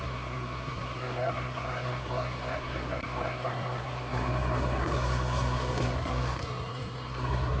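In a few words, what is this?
hum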